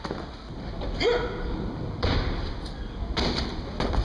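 Sharp thuds of feet landing and striking concrete in parkour moves: one hard hit a little past two seconds in, then a quick cluster of hits near the end. A short sound rising in pitch comes about a second in.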